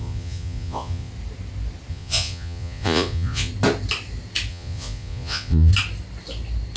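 Metal chopsticks clicking and scraping against a stainless-steel bowl and tray as food is picked up. There are scattered light clicks, with two louder clinks about two and a half seconds in and about five and a half seconds in, the second with a duller knock.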